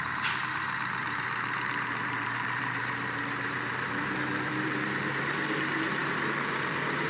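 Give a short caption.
Scania V8 diesel engine of a converted Steiger Cougar tractor running steadily as the tractor drives across a field, growing gradually louder as it approaches.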